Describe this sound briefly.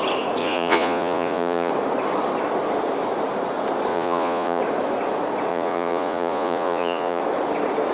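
Outdoor morning ambience.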